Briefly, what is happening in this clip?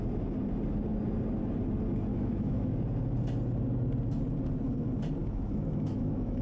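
Mitsubishi Fuso Aero Midi MK bus's 6M61 inline-six diesel running under way, heard from inside the cabin.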